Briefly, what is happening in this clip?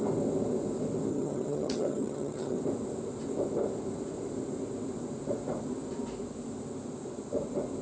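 Inside the cab of an ES2G Lastochka electric train running along the track: a steady rumble of the running gear.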